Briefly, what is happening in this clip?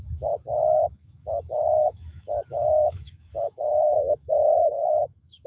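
Spotted dove cooing.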